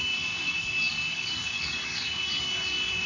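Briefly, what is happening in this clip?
Water jetting from an opened street fire hydrant, heard as a hiss of spray.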